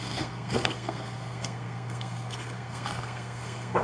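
Sheets of 12x12 scrapbook paper being handled and pulled from a glued paper pad: short, sharp paper rustles, one just after the start, one about half a second in and two near the end, over a steady low hum.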